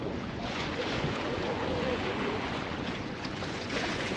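Wind buffeting the microphone over water rushing past the hull of a sailboat under way, a steady noise with no clear events.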